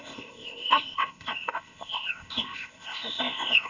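A flock of Asil chickens clucking as they are hand-fed, with short clucks and a run of high, falling calls over the top, the loudest a little before the end.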